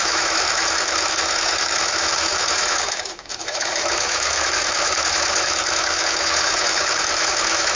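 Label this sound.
sewing machine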